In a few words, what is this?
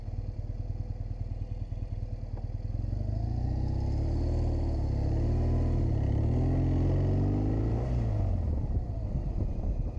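motorcycle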